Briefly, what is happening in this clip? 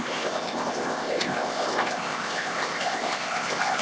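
Waterside ambience: a steady wash of lapping water under a faint low hum.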